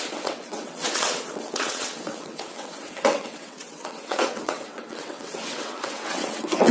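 Cardboard scraping and rustling as a boxed robot vacuum is pushed and slid out of its outer cardboard shipping carton, with irregular scuffs and knocks, a louder one near the end.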